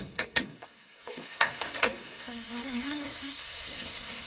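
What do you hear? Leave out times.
Fish frying in hot oil in an iron kadhai, a steady sizzle.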